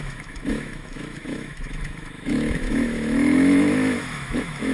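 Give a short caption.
Enduro motorcycle engine heard from the rider's helmet, revving up hard in repeated throttle bursts and dropping back between them, about eight surges in all.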